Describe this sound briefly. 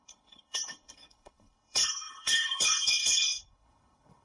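Loose metal wheel-fitting parts clinking and ringing: a few light clicks.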